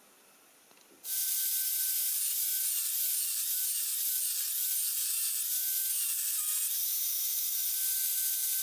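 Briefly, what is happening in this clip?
Angle grinder cutting through a small brass ring, its motor pitch dipping again and again as the disc bites into the metal.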